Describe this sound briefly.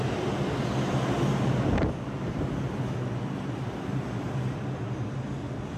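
New York City Subway R142 train pulling into a station, its wheels running on the rails with a steady low propulsion hum.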